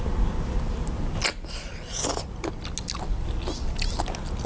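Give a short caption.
Mouth sounds of eating river snails: lips sucking the meat out of the shells and chewing.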